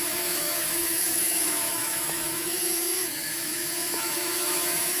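Holy Stone HS340 mini drone in flight: its brushed motors and propellers whir with a steady pitched hum, on its second speed setting after one motor was replaced. The pitch dips slightly about three seconds in.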